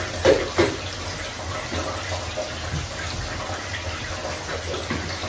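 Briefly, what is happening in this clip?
Tap water running steadily, as for a dog bath.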